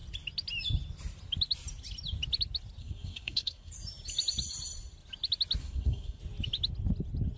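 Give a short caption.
European goldfinch singing: a fast, unbroken run of twittering chirps.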